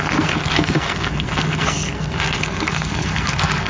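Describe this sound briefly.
Light rustling and scattered small clicks from hands handling something close to the microphone, over a steady low hum.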